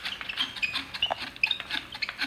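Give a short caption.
Hand-crank flour sifter being turned.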